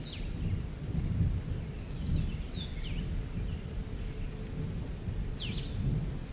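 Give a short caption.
Forest ambience.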